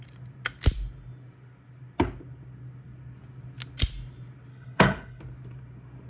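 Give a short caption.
Hand wire strippers snapping as they strip insulation off the ends of power-cord wires.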